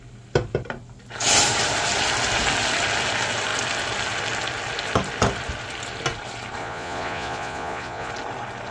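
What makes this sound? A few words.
sizzling pan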